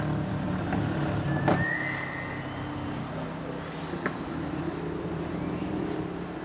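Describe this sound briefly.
Steady hum of a motor vehicle engine.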